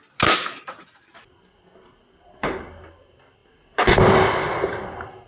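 Homemade PVC alcohol-powered toy gun firing 5.5 mm steel balls. There is a sharp bang about half a second in, and a second loud bang midway that trails off over about a second and a half.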